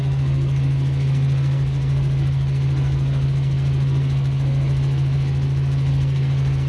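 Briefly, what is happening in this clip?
Helicopter cabin noise heard from inside: a loud, steady drone with a strong, constant low hum.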